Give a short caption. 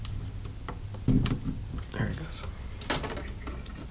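Scattered clicks, taps and rustles of hands handling a server motherboard and tucking fan cables under its CPU coolers.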